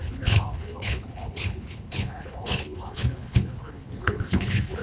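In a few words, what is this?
scissors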